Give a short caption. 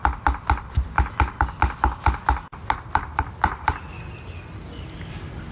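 A cleaver mincing raw beef on a thick round wooden chopping board.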